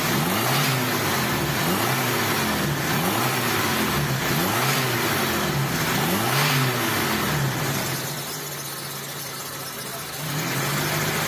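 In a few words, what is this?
car engine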